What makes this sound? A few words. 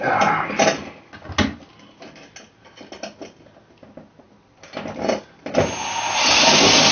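drill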